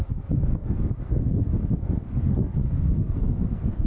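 Wind buffeting the microphone: a loud, uneven low rumble that rises and falls.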